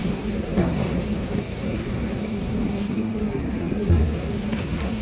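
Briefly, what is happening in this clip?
Supermarket background: a steady low mechanical hum on one constant pitch under an even hiss.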